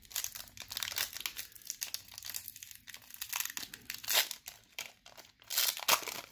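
Plastic foil wrapper of a Pokémon XY Evolutions booster pack crinkling and tearing as it is torn open by hand, with two louder rips about four and five and a half seconds in. The crackling dies away near the end.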